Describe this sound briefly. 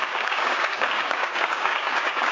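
Audience applauding, dense steady clapping from a roomful of people.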